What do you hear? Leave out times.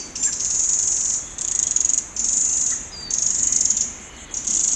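Eurasian wren giving its alarm call: faint, high, dry churring rattles repeated again and again with short irregular pauses, with a few short sharp notes between them. It is the alarm of a wren mobbing a predator near its hidden nest.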